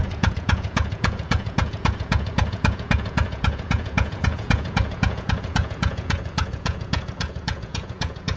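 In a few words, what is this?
stationary engine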